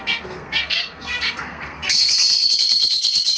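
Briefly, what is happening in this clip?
Lovebirds calling: clusters of rapid, sharp, high chirps and squeaks.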